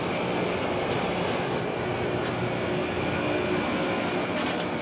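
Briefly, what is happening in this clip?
Loram rail grinder train passing close by, its rotating grinding stones grinding the rail in a loud, steady, harsh noise mixed with the rumble of the cars rolling over the track.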